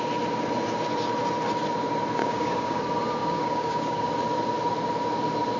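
Steady background machine noise: a constant hum and hiss with a thin, high, unwavering whine.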